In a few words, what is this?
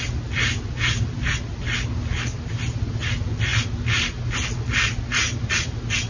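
safety razor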